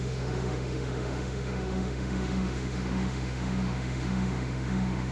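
Tractor's diesel engine running steadily, powering a belt-driven multi-grain thresher, with a hum that swells about every two-thirds of a second.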